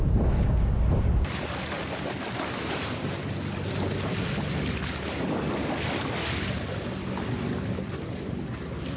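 Wind rumbling on the microphone over the boat's running noise, then, about one and a half seconds in, a sudden change to steady splashing and rushing water as a hooked marlin thrashes at the side of the boat.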